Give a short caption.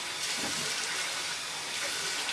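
Bathroom sink tap running while the face is rinsed with water.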